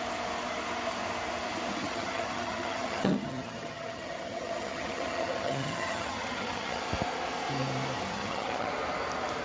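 Steady, fairly loud whooshing noise of a fan or blower, with a single knock about three seconds in.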